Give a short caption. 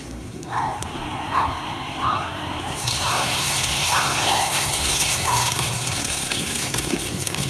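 Grated-potato cakes sizzling as they shallow-fry in a little oil in a nonstick pan.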